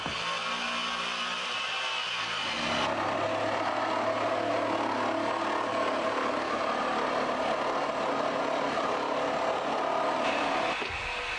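Power saw cutting through wooden deck boards, its motor running steadily under load with a whine that shifts in pitch about two and a half seconds in and again near the end.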